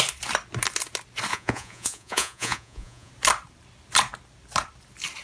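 Thick slime being squeezed and kneaded by hand, giving a string of irregular sharp pops and clicks with short quiet gaps between them.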